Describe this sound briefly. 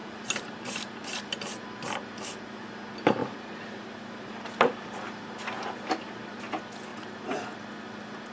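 Hand wire brush scrubbing a wet steel vise spindle, taking off the loose corrosion residue left after an electrolysis bath. Quick, fast scraping strokes come in bursts.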